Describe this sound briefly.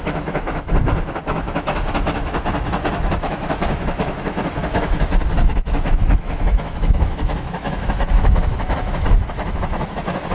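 Steam locomotive with its train running, a steady rush of hissing and rail noise.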